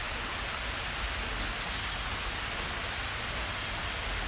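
Steady hiss of rainforest ambience, with a brief high bird chirp about a second in and a short high bird note near the end.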